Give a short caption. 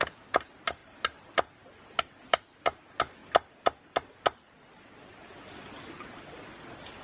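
Large knife chopping bamboo against a wooden log.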